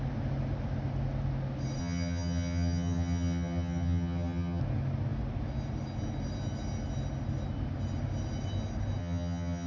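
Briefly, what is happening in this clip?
Low steady drone of the motor vessel Great Republic's diesel engines as the ship moves through the canal.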